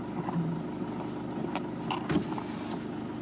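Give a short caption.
Toyota Hilux idling, heard from inside the cab, with scattered clicks and knocks from a passenger fumbling at the inside of the front passenger door.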